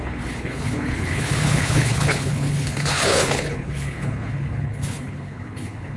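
Low engine hum of a motor vehicle passing in the street, swelling to a peak about halfway and then fading, with a short rushing noise at its loudest.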